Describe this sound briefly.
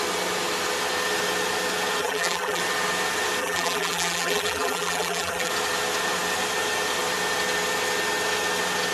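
Rice combine harvester running steadily while it cuts standing rice, heard from inside the cab: a constant machine drone from the engine and harvesting mechanism with several steady tones and no change.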